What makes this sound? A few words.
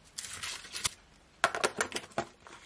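knife chopping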